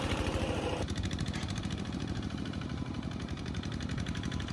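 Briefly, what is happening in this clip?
Single-cylinder diesel engines of two-wheel walking tractors chugging steadily under load as they haul loaded trailers through deep mud.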